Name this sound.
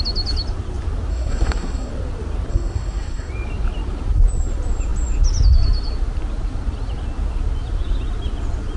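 songbird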